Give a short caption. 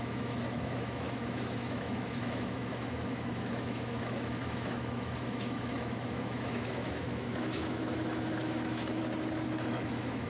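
Epson L3110 inkjet printer printing a nozzle check pattern: its motors run with clicks and short whines as the page is drawn in, printed and fed out, over a steady low hum.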